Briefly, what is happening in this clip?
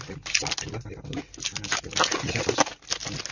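A thin plastic bag crinkling and crumpling as it is pulled off a refrigerant can and balled up in the hands, with irregular crackling and a few short breaks.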